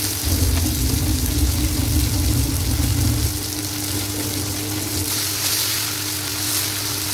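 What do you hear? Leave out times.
Tilapia pieces frying in hot oil in a karahi, a steady sizzle.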